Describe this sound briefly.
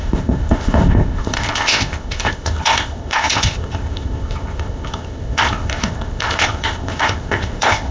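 Typing on a computer keyboard: several short runs of keystrokes separated by pauses.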